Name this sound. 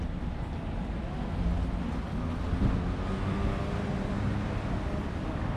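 road traffic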